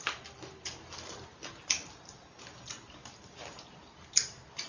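A person chewing food close to the microphone: irregular wet mouth smacks and clicks, about one or two a second.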